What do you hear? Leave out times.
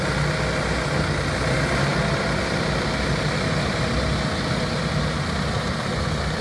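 Case backhoe loader's diesel engine running steadily.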